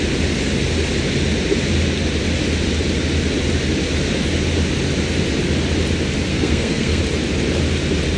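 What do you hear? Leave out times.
Sea Ray Sundancer's MerCruiser 7.4-litre inboard V8 idling as the boat moves slowly ahead. It is a steady low rumble under an even hiss.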